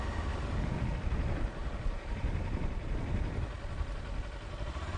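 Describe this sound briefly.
Kawasaki Versys-X 300's parallel-twin engine running steadily as the motorcycle rides along, with a thin steady whine over the low rumble.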